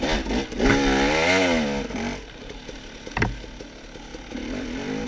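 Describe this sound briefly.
Dirt bike engine pulling away and revving up and down repeatedly under throttle, with scattered knocks and clatter from the bike riding over rough ground.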